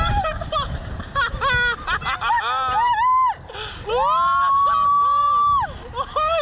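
A man and a woman screaming and laughing while being flung on a slingshot ride, with short rising and falling yells and one long held scream about halfway through.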